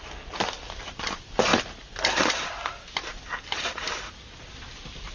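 Irregular crunching and crackling: a string of sharp cracks and short scraping, crushing bursts, the longest and loudest about two seconds in.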